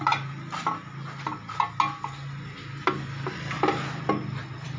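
Scattered metal clinks, taps and scrapes as bolts and parts are worked loose by hand at the front case of a Suzuki K14B engine. A steady low hum runs underneath.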